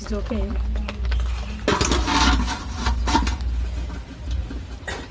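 A soot-blackened metal pot is set down upside down over a metal saucepan as a lid, a sudden knock about one and a half seconds in followed by about a second and a half of scraping and rattling as it settles.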